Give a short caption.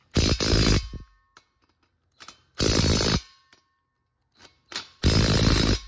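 Cordless impact wrench hammering flexplate-to-crankshaft bolts snug on an LS engine.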